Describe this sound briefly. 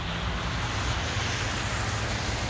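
Steady city traffic noise on a snow-covered avenue: a low rumble of passing cars with the hiss of their tyres on the snowy road.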